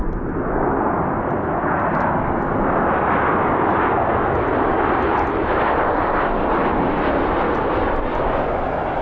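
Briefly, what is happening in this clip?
Jet noise from a Boeing 737 MAX 8's CFM LEAP-1B turbofans as the airliner passes close on final approach.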